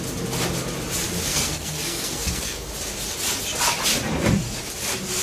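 Thin baked flatbreads rustling and flapping as they are lifted and laid on a wooden slatted rack, over a steady low hum.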